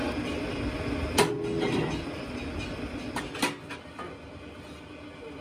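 Rim repair machine running with a steady drone, and metal wheel rims clanking as they are handled. There is one ringing clank about a second in and two more a little after the middle. The machine noise fades down in the second half.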